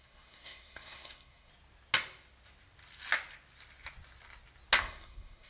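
Machete chopping into a bunch of palmyra palm fruits: two sharp chops about three seconds apart, with a few lighter knocks between them.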